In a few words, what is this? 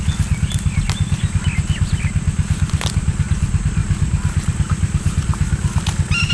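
engine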